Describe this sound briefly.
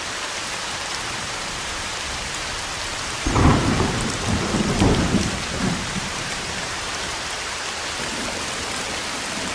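Rolling thunder.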